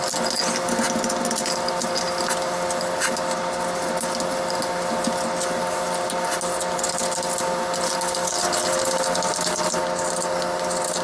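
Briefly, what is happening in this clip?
Hook knife carving out the bowl of a wooden spoon: rapid, irregular scraping and crisp clicks as the curved blade shaves thin chips from the wood, with a few sharper cuts standing out. A steady hum of several tones runs underneath.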